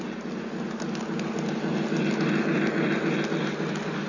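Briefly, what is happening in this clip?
Lionel LionChief Polar Express toy steam locomotive running laps on its track, its electric motor whirring and the wheels rolling with a fine clicking.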